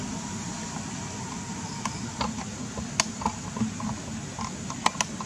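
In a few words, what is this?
background noise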